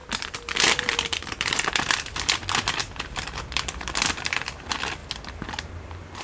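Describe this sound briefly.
Anti-static plastic bag crinkling and rustling as a laptop RAM module is handled.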